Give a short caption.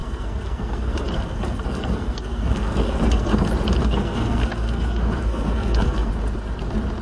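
Steady low rumble of a moving vehicle, road and engine noise picked up by a dashcam microphone, with scattered faint clicks.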